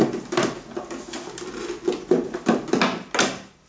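Plastic housing of a Dometic CoolPower RAPS44 power pack being handled and pressed on. A run of irregular knocks and clacks stops about three and a half seconds in.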